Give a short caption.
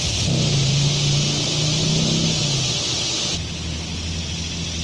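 Dense chorus of cicadas, a steady high-pitched buzzing hiss.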